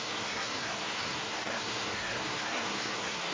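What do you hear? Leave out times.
Steady radio static hiss from an airband receiver in a gap between air traffic control transmissions, with no voice on the frequency.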